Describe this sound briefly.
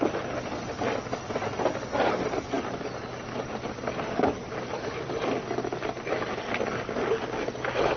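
RIDGID push-camera push cable being pulled back by hand out of the sewer line: irregular scraping and rubbing with short squeaks and scattered clicks.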